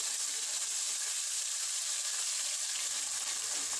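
Loud, steady sizzle of wet ground tomato puree just poured into hot oil and browned onions in a kadai.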